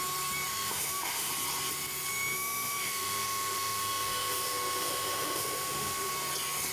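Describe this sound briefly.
Shop vacuum running with a steady high whine, its hose and crevice nozzle sucking up loose rust and grime; the pitch wavers briefly a few times as the nozzle is pushed into tight spots.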